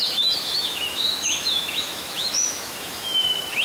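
Birds chirping, a busy run of short whistled notes that rise and fall, over a steady background hiss.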